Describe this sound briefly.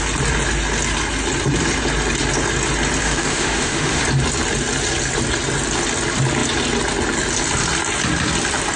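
Tap water running into a plastic basin of vegetables while hands swish and rub them in the water, with small splashes and knocks.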